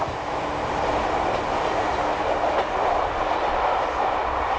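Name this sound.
train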